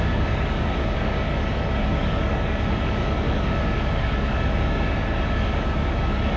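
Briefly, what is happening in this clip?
Helicopter's engine and rotors running steadily in cruise flight, heard from inside the cabin: a loud, unchanging drone with a constant high whine made of several held tones.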